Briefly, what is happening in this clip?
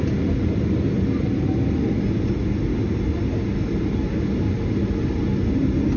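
Jet airliner's engines heard from inside the passenger cabin.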